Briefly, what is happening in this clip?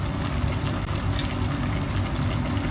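Green beans and pork sizzling softly in a lidded enamelled pot over a gas burner, a steady faint sizzle of braising. A few faint clicks and knocks.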